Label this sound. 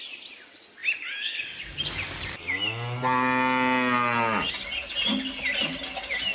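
cow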